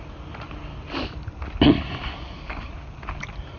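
A man walking on a leaf-strewn dirt trail: faint footsteps and two short breaths, about one and two seconds in, the second louder.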